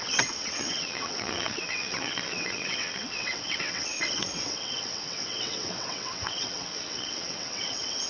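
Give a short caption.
Steady, high-pitched chorus of crickets and other night insects.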